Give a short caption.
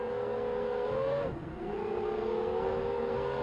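FPV quadcopter's motors and propellers whining, heard through the onboard camera.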